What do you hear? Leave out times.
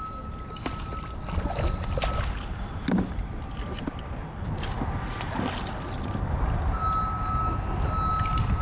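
Wind buffeting the microphone and water sloshing around a fishing kayak while a fish is played and netted. Scattered clicks and knocks of rod, reel and landing net come through.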